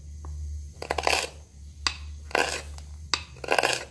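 Carving gouge cutting into a mulberry wood blank: three short scraping cuts about a second apart, with a few lighter ticks between, over a steady low hum.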